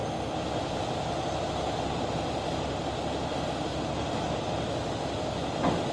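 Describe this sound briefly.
Heavy rotator wrecker's diesel engine running steadily, driving the boom hydraulics as it slowly lifts and rolls a water-loaded tanker trailer.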